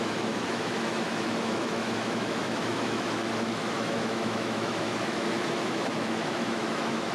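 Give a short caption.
An R160A subway train standing at the platform with its doors open: its air-conditioning and auxiliary equipment give a steady rush with an even, low hum.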